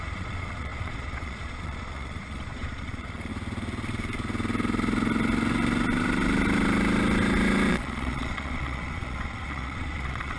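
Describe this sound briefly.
Dual-sport motorcycle engine running steadily while riding on a gravel road.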